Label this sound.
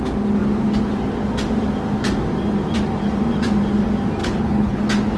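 footsteps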